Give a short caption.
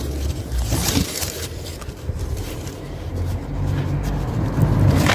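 Rustling of apple-tree leaves and twigs and the handling of apples as they are picked by hand, with scattered sharp clicks and snaps.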